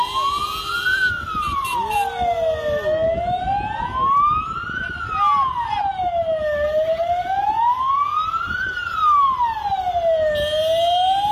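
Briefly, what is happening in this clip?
Emergency vehicle siren sounding a slow wail.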